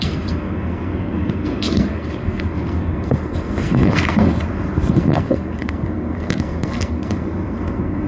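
Two young kittens scuffling and wrestling on a lap: scattered light knocks, clicks and rustles of paws and claws on cloth, busiest around the middle, over a low steady hum.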